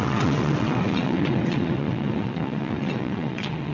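Steady low rumble of a narrow-gauge peat train and its loading machinery, with a few faint clanks from the wagons.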